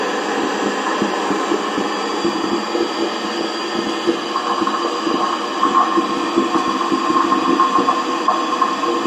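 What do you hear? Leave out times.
Navien NCB combi boiler running with its burner lit, a steady hum of combustion and fan noise.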